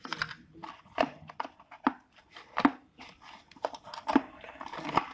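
Cardboard phone-box tray and inserts being handled: irregular sharp knocks, taps and scrapes of stiff cardboard as the parts are lifted and set down.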